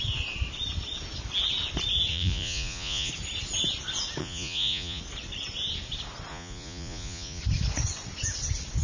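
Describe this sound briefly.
Birds chirping and whistling over a steady high-pitched insect drone.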